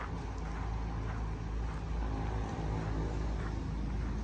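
Steady low drone of vehicle engines running, with a dense low rumble underneath.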